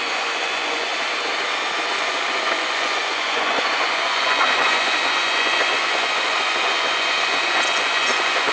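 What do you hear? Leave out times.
A car's engine and road noise inside the cabin, sped up with the time-lapse footage into a steady high whine.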